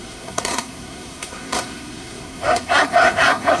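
Metal lateral slider of a camera positioning stage being slid into its dovetail track: a few short scrapes, then near the end a quick run of rasping metal-on-metal rubs as it is worked into place.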